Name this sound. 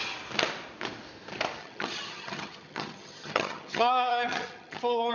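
footsteps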